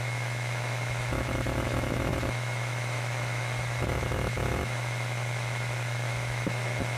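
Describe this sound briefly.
HGST Deskstar NAS HDN724040ALE640, a five-platter 7200 rpm hard drive, spinning with a steady hum and a thin high whine.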